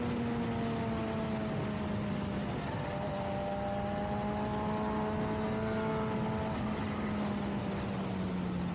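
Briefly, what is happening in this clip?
Motorcycle engine under way, its revs rising and falling as the rider opens and closes the throttle.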